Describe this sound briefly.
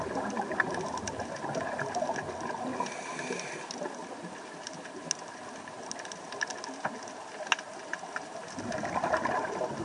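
Underwater sound of a scuba diver breathing through a regulator, heard through the camera housing.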